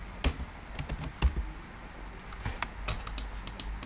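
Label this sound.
keyboard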